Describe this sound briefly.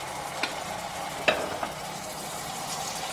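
Ginger-garlic and ground-spice masala sizzling in hot peanut oil in a metal kadhai.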